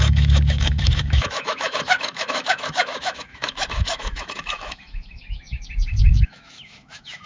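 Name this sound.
hacksaw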